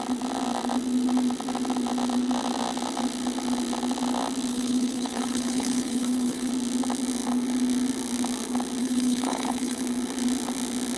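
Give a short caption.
Unpulsed AC TIG welding arc on thin aluminum from an AHP AlphaTIG 200X: a steady buzzing hum with a hiss over it.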